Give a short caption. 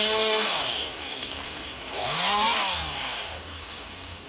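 Two-stroke chainsaw cutting into a redwood trunk at high revs, its pitch sagging and climbing back.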